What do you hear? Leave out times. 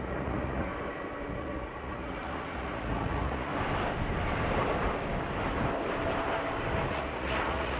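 Jet engines of a Boeing 787 at takeoff thrust during the takeoff roll: a continuous run with a steady whine that sags slightly in pitch.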